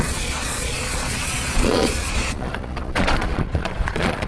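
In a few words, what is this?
spray can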